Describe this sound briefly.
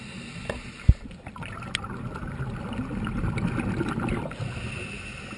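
Scuba diver breathing through a regulator underwater: a short hiss on each inhale.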